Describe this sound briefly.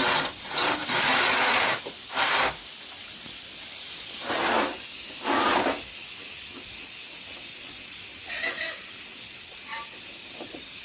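Insects making a steady high-pitched drone, with irregular knocks, scraping and rustling from hands-on building work over it.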